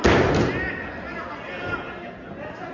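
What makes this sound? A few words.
wrestling ring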